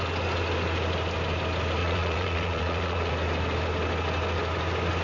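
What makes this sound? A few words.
wood chipper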